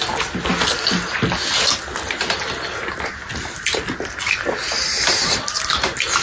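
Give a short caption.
Eating sounds: wet chewing and lip-smacking, with fingers mixing rice on a banana leaf, heard as a scattering of small irregular clicks and squelches.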